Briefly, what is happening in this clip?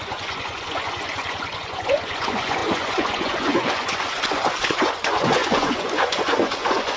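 A shallow stream running over rocks.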